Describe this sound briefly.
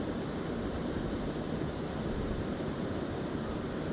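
Steady rushing of a river current, with occasional low buffets of wind on the microphone.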